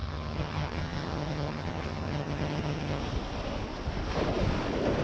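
Surf breaking and washing over rounded boulders at the water's edge, with wind buffeting the microphone; a wave surges in about four and a half seconds in.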